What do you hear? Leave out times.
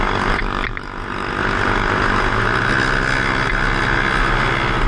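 Honda CT110 postie bike's small single-cylinder four-stroke engine running under load as it climbs a rough dirt track.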